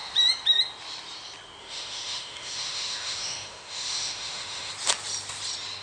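A run of short, high chirping notes, about three a second, in the first second. Then a faint hiss over a steady low hum, with a single sharp click about five seconds in.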